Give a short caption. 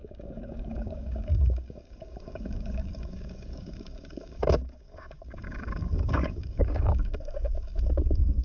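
Underwater water noise as a diver swims: a low, uneven rumble and gurgle of water moving past, with scattered sharp clicks and knocks.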